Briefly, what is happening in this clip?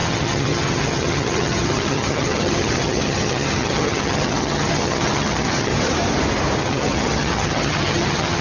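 Steady rush of the Düden waterfall's falling water, heard from the rock cave behind the falls.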